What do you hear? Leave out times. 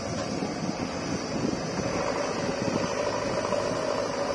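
JCB 3DX backhoe loader's diesel engine running steadily under working load as the backhoe loads mud into a tractor trolley.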